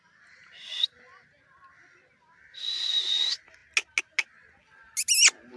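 Caged parakeets calling: scattered sharp clicks, a harsh squawk lasting under a second about two and a half seconds in, and a loud warbling screech near the end. A lower, falling voice-like call follows the screech.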